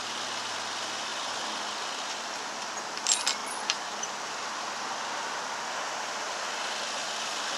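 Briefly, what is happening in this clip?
Narrowboat under way: a steady engine drone under an even hiss.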